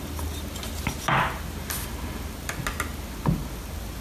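A few light clicks and knocks of small objects being handled, with one sharper tap about a second in and a cluster of fainter ticks near the end.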